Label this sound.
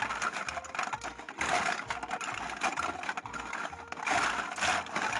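plastic toys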